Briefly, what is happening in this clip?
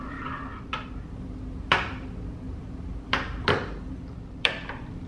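A spoon stirring a thick pumpkin pie filling in a ceramic bowl.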